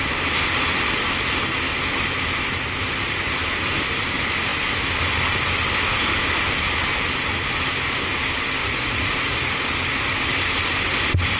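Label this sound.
wind noise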